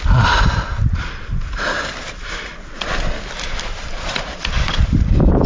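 Heavy breaths from an ice climber and a few sharp clicks of metal gear on ice. Near the end, wind starts buffeting the microphone with a loud low rumble.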